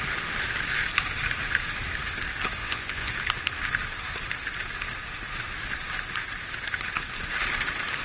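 Fischer skis hissing and scraping over groomed piste snow at speed, with wind rushing over the camera's microphone, scattered light ticks, and a louder scraping swell near the end.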